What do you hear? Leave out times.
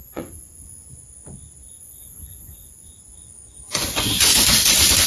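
Scattered knocks and clicks.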